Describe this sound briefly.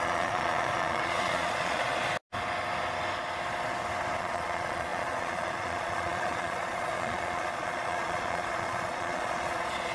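3D-printed micro Pelton turbine spinning its small DC motor-generator with no load: a steady whine over the hiss of the water jet spraying on the runner.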